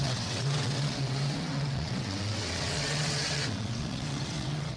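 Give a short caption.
Several demolition derby cars' engines revving hard at once, their pitches rising and falling over one another without a break.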